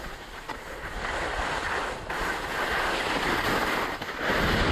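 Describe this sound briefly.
Skis sliding and scraping over soft spring snow on a downhill run, a loud hiss that swells and fades and breaks off briefly several times, with wind on the microphone.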